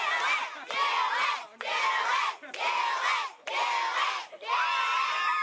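A group of children shouting together in a rhythmic chant, one shout about every second, six times over.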